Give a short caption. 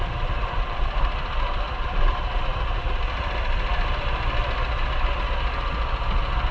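Motorcycle engine pulling under load up a steep street.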